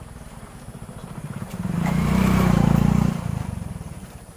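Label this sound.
vehicle engine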